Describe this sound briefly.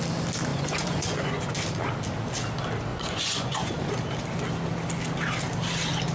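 A dog's claws clicking and scuffing on a hard patio floor as it moves about: a few faint clicks and a short scrape. A steady low hum runs underneath.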